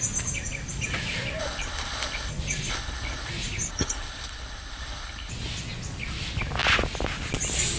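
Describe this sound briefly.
Steady high insect chorus, like crickets, with a few sharp clicks.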